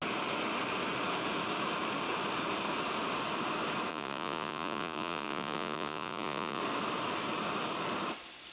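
Backpacking canister gas stove burner running with a loud, steady hiss under a heat-exchanger pot. The flame is shut off at the valve a little after seven and a half seconds in, and the hiss drops abruptly to a much softer one.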